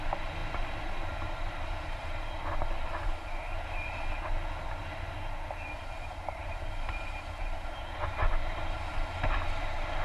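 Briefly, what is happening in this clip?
Rushing wind from the paraglider's airspeed buffeting an action camera's microphone, a steady rumbling noise.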